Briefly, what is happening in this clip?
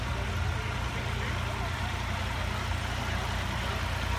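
Slow-moving tractor and road-train engines, a steady low rumble as the parade vehicles pass one after another, with the voices of onlookers over it.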